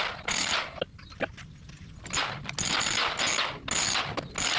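Electric demolition hammer with a chisel tip chipping plaster off a gunite pool wall, running in short bursts of a fraction of a second each, with a pause of about a second near the start.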